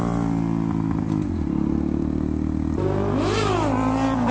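Motorcycle engine running under way, dropping in pitch about one and a half seconds in. About three seconds in, the sound cuts abruptly to another stretch where an engine revs up and falls back.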